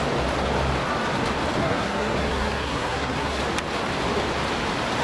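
Steady rumble and hiss of an R68 subway train approaching on the elevated steel structure, still some distance off.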